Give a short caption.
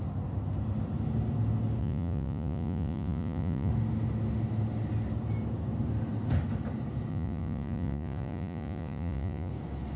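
Passenger river boat's engines running with a steady low drone, heard from inside the cabin while under way.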